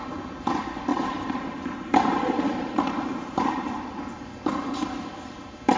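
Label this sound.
tennis ball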